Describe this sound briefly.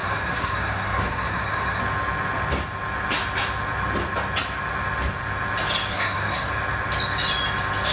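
Steady hum of running lab machinery.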